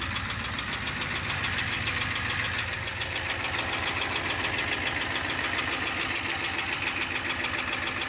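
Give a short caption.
Ford 7.3L IDI V8 diesel idling steadily, heard at the tailpipe, with the engine knock the owner is chasing.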